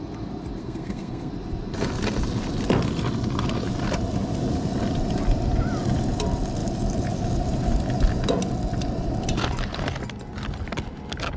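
Butter sizzling and crackling in a hot cast-iron skillet on a portable gas camp stove, starting about two seconds in, with a steady hum underneath. Near the end the sizzle drops away and a few light knocks follow, frozen vegetables rattling into a steel bowl.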